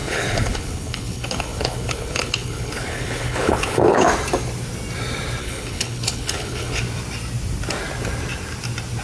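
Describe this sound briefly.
Small metallic clicks and taps of a hand-turned HeliCoil insertion tool being handled and lined up in a stripped M6 hole, scattered irregularly.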